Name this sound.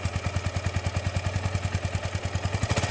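motorcycle engine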